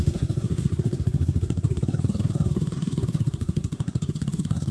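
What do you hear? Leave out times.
Small 100cc single-cylinder motorcycle engines (a Honda Ape100 and an SL100) running as the bikes ride along, a steady low engine sound.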